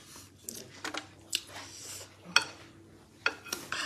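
Close-up eating sounds from a person eating fisherman pepper soup by hand: chewing and mouth smacks with a few short, sharp clicks, and a brief rustle near the end as more seafood is picked from the bowl.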